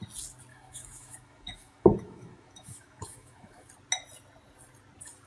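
Hands working risen bread dough out of a bowl, the bowl knocking against the mat and hands: one loud knock about two seconds in that rings briefly, and a few lighter knocks and soft rustles of the sticky dough around it.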